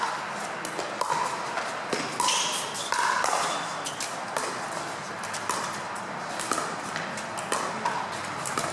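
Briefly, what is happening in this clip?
Pickleball rally.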